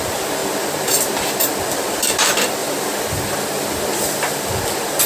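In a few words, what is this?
kitchen utensils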